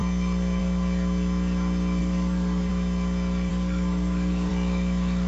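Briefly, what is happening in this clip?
Steady electrical mains hum, a constant buzz made of several stacked tones, with nothing else heard over it.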